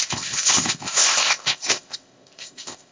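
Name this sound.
card pack wrapper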